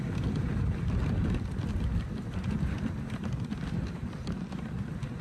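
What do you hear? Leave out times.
Dog sled running over a packed-snow trail: the runners hiss and scrape on the snow with many small crunches and clicks, over a low rumble of wind on the microphone.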